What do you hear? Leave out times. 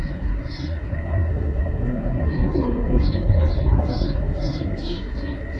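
Distant jet rumble of the Airbus BelugaXL's Rolls-Royce Trent 700 turbofans climbing out after take-off, fading slowly as the aircraft draws away. Small birds chirp in quick repeated calls throughout.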